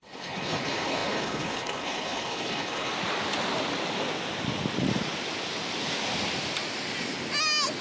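Steady wash of sea surf and wind on a beach. Just before the end a high call with a wavering pitch begins.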